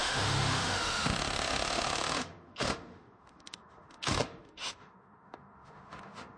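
Cordless impact driver hammering a self-tapping roofing screw into sheet-steel flashing for about two and a half seconds, then a few short sharp knocks.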